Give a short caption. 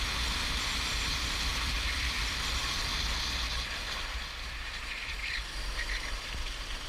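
Go-kart engine running under way, with heavy wind rumble on the onboard microphone.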